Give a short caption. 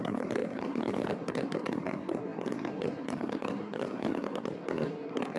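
Castillo fireworks display going off: a continuous rapid stream of bangs and crackling from bursting aerial shells and firecrackers, with no break in the firing.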